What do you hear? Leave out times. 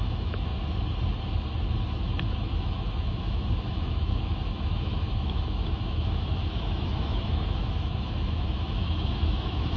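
Steady low rumble of city street traffic.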